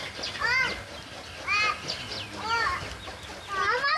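Chicken clucking: short, similar calls about once a second, with louder, overlapping calls near the end.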